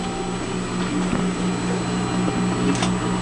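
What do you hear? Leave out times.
Sewing machine running with a steady motor hum and an even, repeating stitching rhythm, with a few light clicks.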